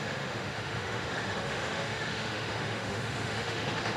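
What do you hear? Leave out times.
Heavy diesel engine of a John Deere four-wheel-drive tractor towing a pull-type earth scraper, running with a steady low drone.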